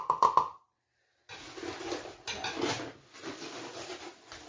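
Electric oven's preheat alert: about five quick, evenly spaced beeps in the first second, signalling that the oven has reached temperature. After a short pause comes about three and a half seconds of quieter, uneven muffled noise.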